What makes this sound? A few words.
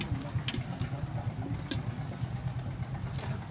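vehicle engine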